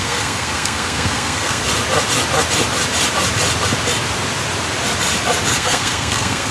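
Small hand saw cutting into a wooden pole in quick back-and-forth strokes, about four or five a second, pausing briefly partway. Two sharp knocks near the end.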